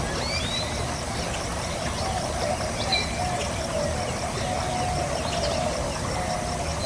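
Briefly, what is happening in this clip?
Steady ambient background hiss with faint, short high chirps scattered through it.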